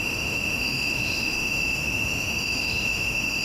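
Crickets singing in a steady night chorus: one continuous high-pitched trill with fainter, higher trills over it.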